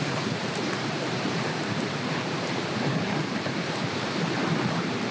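Lamb and bean sprouts sizzling steadily in a cast-iron skillet over a wood campfire, with small scattered crackles and pops from the fire.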